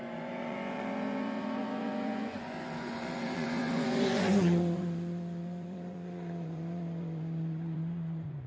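A hillclimb race car's engine at full throttle, climbing in pitch as it comes up the road, with a gear change about two and a half seconds in. It passes close by about four and a half seconds in, which is the loudest moment, and the engine note then drops and holds steady as the car pulls away.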